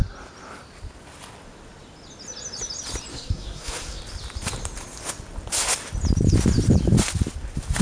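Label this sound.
footsteps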